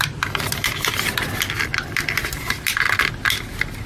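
Light plastic clicks and snaps, several a second at an irregular pace, as a transforming action figure's plastic parts and hinges are shifted and pressed into place by hand.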